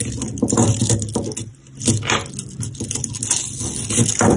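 Tangled metal necklaces being worked apart by hand: chains and beads clinking and rattling, with a few scattered sharp clicks.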